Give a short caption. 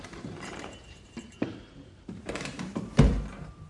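A man getting up from a table: clothes rustling and a bentwood chair shifted on the floor.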